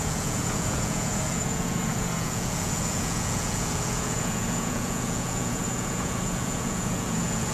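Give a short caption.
Excavator-mounted hydraulic breaker hammering a concrete road in rapid, even blows.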